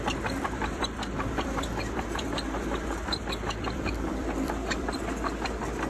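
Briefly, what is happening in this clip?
Bulldozer's diesel engine running steadily, with a constant patter of small clicks and rattles over it.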